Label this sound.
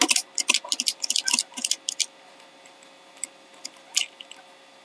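mouse and keyboard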